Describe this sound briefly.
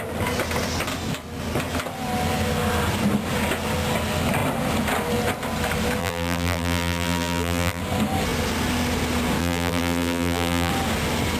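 Volvo EC210B crawler excavator working, its diesel engine running steadily under load as it pushes dirt and travels on its tracks.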